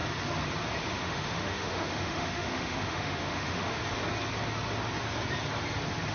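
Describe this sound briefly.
Fairground swing carousel running: a steady low machine hum under a constant wash of noise.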